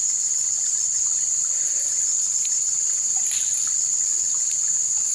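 Steady high-pitched drone of an insect chorus, with a couple of faint ticks in the middle.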